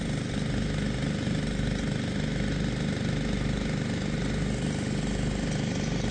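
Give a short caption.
Small gasoline engine of a floating gold suction dredge running steadily, driving its water pump, with a rapid, even chugging.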